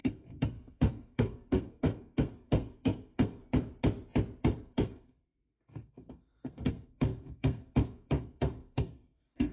Sound effects > Objects / House appliances
TOOLHand-Samsung Galaxy Smartphone Hammer, Hammering A Nail, Pounding Nicholas Judy TDC
A hammer pounding and hammering a nail.
pound, nail, foley, Phone-recording, hammer